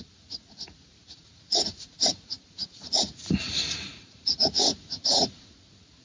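Pen scratching on sketchbook paper in short, irregular strokes, with one longer stroke about three and a half seconds in.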